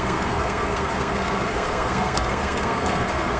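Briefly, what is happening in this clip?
Fish frying in a lidded frying pan: a steady sizzle with scattered small pops, over a faint steady hum.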